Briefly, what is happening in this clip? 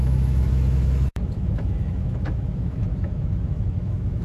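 Steady low engine drone and tyre noise heard from inside the cab of a heavy vehicle driving on wet bitumen.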